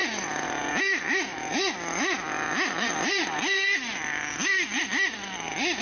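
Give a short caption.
Small two-stroke nitro engine of an HPI Savage X 4.6 RC monster truck, revving up and falling back again and again as it is driven: many quick throttle blips, with a few longer runs held at high revs.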